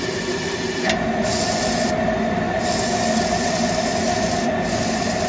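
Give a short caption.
Steam spotting gun jetting steam onto the silk, a steady hiss over the spotting machine's hum.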